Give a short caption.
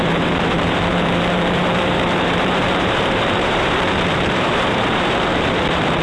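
Overdriven wind rush and propeller noise on the microphone of a small camera under the wing of a flying radio-controlled model plane, a steady loud rushing with a faint motor hum that shifts in pitch now and then.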